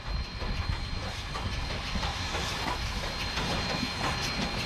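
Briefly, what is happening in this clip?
Victorian Railways K class 2-8-0 steam locomotive drawing a mixed train slowly up to and past the microphone.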